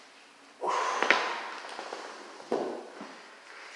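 Dumbbells set down after a set of presses: two sharp knocks about a second and a half apart, amid rustling noise.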